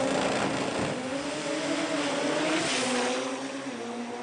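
Turbocharged Toyota 3RZ four-cylinder drag car launching hard and accelerating down the strip. Engine pitch climbs in steps, with a drop at each gear change, and the sound fades slightly as the car pulls away.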